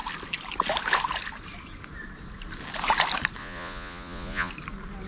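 Hooked rainbow trout splashing and thrashing at the water's surface while being played on a fly rod, in two short flurries of splashes, about half a second in and again about three seconds in.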